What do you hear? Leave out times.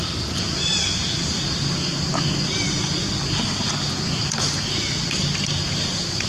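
Outdoor ambience: a steady high-pitched drone over a low rumble, broken by a few short faint chirps and sharp single clicks or snaps.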